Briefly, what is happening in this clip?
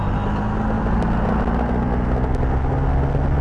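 Bajaj Chetak scooter's single-cylinder two-stroke engine running under way.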